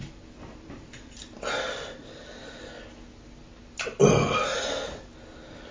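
A man breathing out hard twice after downing a shot of vodka, the second breath louder and throatier, about four seconds in. There are faint clicks early on.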